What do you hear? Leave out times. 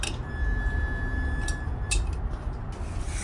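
Scattered metallic clinks and taps of a large adjustable wrench on a steering tie rod end as it is turned on the tie rod, over a steady low background rumble.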